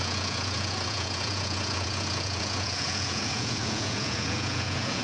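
Diesel engine of an MCW Metrobus double-decker idling at the kerb with a steady low hum, its note shifting slightly near the end.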